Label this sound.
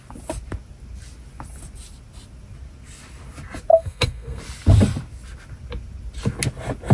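touchscreen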